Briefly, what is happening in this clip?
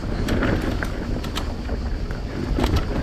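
Mountain bike rolling down a rough rocky and gravel trail: tyres crunching over loose stone, with a steady run of clicks and rattles from the bike jolting over rocks and a low rumble that swells in places.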